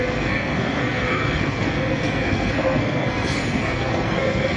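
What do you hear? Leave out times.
Freight train wagons, container flats and empty log wagons, rolling steadily past on the rails, with a continuous rumble of wheels and high-pitched metallic wheel squeal that rises and fades over the passing cars.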